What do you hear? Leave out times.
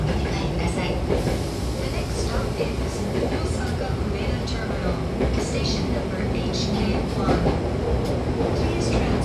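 Hankyu Kobe Line electric commuter train heard from inside the car while running: a steady rumble of wheels on the rails.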